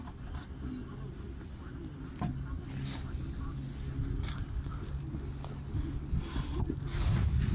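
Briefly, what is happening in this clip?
Scattered knocks and scraping from a wooden plank being worked into place on top of a tire wall.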